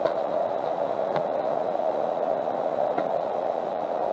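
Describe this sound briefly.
Steady, even background noise with no distinct events, and a faint high whine over it.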